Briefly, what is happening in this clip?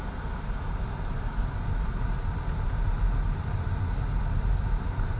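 Kia e-Soul electric car driving, with low road and tyre rumble that grows louder as it gathers speed.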